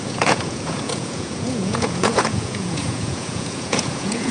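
A few sharp clicks and light rustles from handling fire-grilled small fish on a banana leaf, over a faint steady outdoor background.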